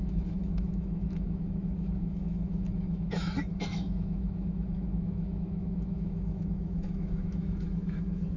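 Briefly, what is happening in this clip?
Steady cabin hum of an Airbus A320neo taxiing, its engines at low power, heard from inside the cabin by the wing, with a low droning tone throughout.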